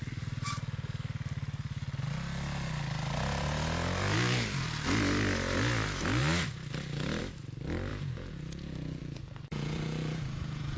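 Enduro motorcycle engine running, then revving up and down repeatedly on a steep climb. It breaks off abruptly about nine and a half seconds in and is back to steady running.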